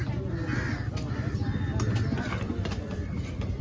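A large knife cuts through fish steaks on a wooden chopping block, with a few sharp knocks of the blade on the wood. Crows caw over a busy, rumbling background of voices.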